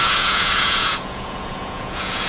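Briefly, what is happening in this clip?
Cordless drill boring a pilot hole through a small block of wood in two short runs.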